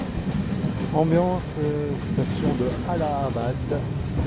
Miurabad, Prayagraj, Uttar Pradesh, Inde - Allahabad Station
Allahabad Station
Ambiance gare centrale de Allahabad